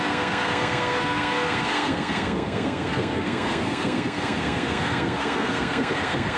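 RENFE class 250 electric locomotive running past at low speed: a steady mechanical hum with several held whining tones from its motors and blowers, over the rumble of wheels on rail. The tones fade for a few seconds in the middle while the rumble grows, then come back.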